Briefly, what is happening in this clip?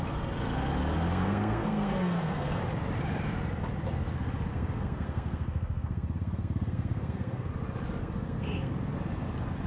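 A motorcycle being ridden on the road: its engine runs steadily under wind and traffic noise.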